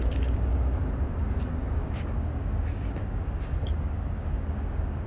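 Steady low rumble of city traffic and wind, with a few faint light clicks.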